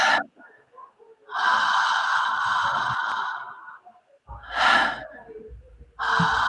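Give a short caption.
A woman doing Transformational Breath connected breathing through an open, relaxed mouth.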